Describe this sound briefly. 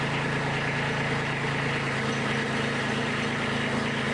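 Kubota B2301 compact tractor's three-cylinder diesel engine running steadily while the front loader bucket is raised, tilted and lowered.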